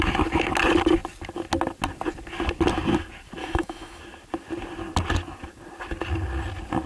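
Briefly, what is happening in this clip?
Wind buffeting the microphone of a camera on a tandem paraglider's risers as it comes in to land.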